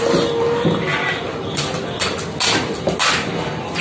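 Crisp fuchka (pani puri) shells being cracked open and crunched by hand and mouth: a few sharp, short crackling snaps in the second half.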